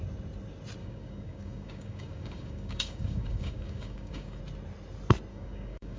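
A hand squeezing and pressing soft dough in a bowl: faint soft handling sounds and small clicks over a low steady hum, with one sharp click about five seconds in.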